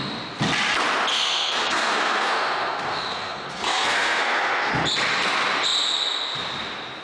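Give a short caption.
A squash ball is struck by rackets and smacks off the court walls during a rally. Each hit is a sharp crack that rings out in the enclosed court.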